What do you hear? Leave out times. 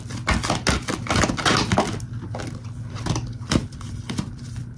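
Tarot cards being handled and laid out: a string of short, irregular papery rustles, flicks and taps.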